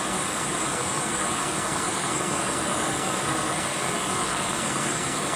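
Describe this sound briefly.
Gas-and-air brazing torch and its fans running together as one loud, steady, unbroken noise while the torch heats mild steel to brazing temperature.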